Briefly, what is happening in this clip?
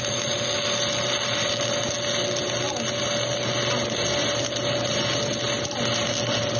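Machine-shop work on a truck trunnion shaft.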